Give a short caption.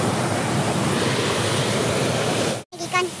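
Waterfall cascade rushing steadily over rock close to the microphone.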